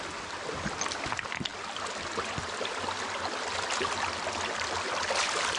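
Shallow creek water running over stones and gravel, a steady rippling wash. A few short clicks come a second or two in, and the sound swells slightly near the end.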